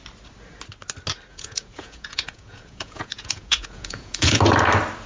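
Flathead screwdriver prying at the plastic tabs of a tweeter housing: scattered small plastic clicks and ticks, with a louder burst near the end.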